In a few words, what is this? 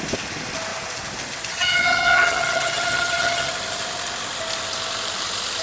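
train horn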